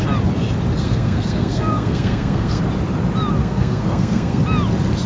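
Cruise ship's engines running with a steady low hum carried across the water, while a bird gives short chirps about every second or so.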